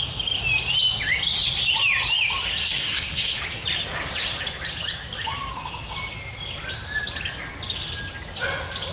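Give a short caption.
Outdoor natural ambience: a steady drone of insects with scattered bird chirps and short calls.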